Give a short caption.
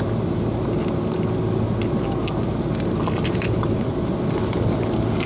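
Several cats crunching dry kibble from plastic trays: irregular sharp clicks and crackles throughout, over a steady low background rumble.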